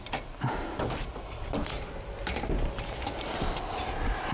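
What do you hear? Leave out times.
Irregular knocks and scuffs of boots and hands on slate roof tiles and aluminium solar mounting rails as a worker climbs across the roof, over a low rumble.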